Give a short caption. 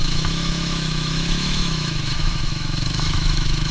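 Aprilia RS4 125's single-cylinder four-stroke engine heard on board at road speed, under heavy wind rumble on the microphone.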